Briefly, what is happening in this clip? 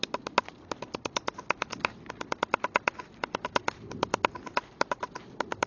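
Dry, year-old stinging nettle stems struck over and over with a wooden stick against a log, to crush the brittle stems and free the fibres.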